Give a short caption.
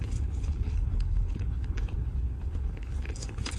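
Car driving over a rough sandy track, heard from inside the cabin: a steady low rumble of engine and road, with frequent sharp rattles and clicks from loose things inside the car.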